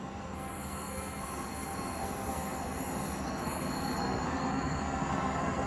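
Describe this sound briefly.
Freight train hauled by C class diesel-electric locomotives approaching, the engines' steady drone growing louder as the train nears.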